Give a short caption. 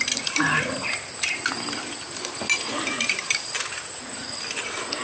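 Scattered light clinks of glassware and utensils, with a few faint, short vocal sounds.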